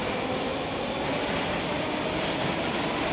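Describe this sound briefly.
Moscow Metro train pulling away: the whine of its traction motors rises steadily in pitch over continuous rolling rumble.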